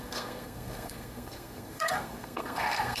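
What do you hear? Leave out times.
Scattered metallic clicks and clinks as pliers press a drum-brake shoe's hold-down spring and cup retainer down over the hold-down pin and twist it to lock. There are about half a dozen sharp clinks.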